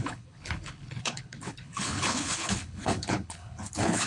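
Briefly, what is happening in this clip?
Scattered light clicks and knocks with some rustling, the sound of hands working near the setup. The washing-machine motor is not running yet.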